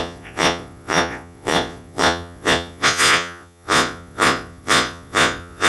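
Hand hammer striking red-hot steel on an anvil, about two blows a second with a quick triple blow about two and a half seconds in, each strike leaving a short metallic ring. The blows are driving down the flared fish-lip ears on the end of the bar.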